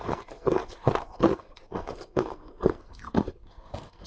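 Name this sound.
ice crunching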